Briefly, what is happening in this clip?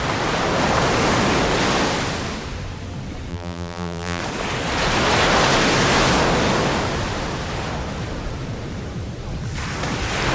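Sea waves breaking on a beach.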